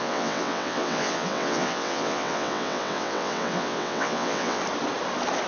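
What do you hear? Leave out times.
Shallow, stony river running steadily over rocks.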